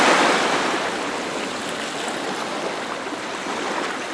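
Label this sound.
wind and water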